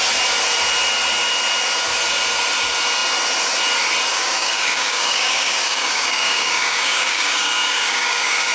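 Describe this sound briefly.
Handheld hot-air dryer running steadily, blowing on ink-sprayed wet paper to dry it: a loud even rush of air with a steady whine.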